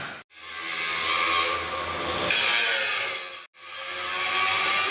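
Grinder working steel, a steady grinding noise in three stretches broken twice by brief, abrupt dropouts.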